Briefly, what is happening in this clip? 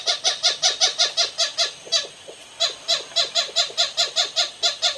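Lesser bushbabies (Galago moholi) giving loud aggression calls.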